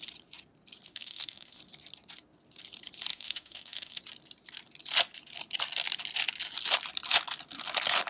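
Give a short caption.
Foil wrapper of a 1994 Upper Deck SP basketball card pack being torn open and crinkled by hand, in irregular bursts of crackling.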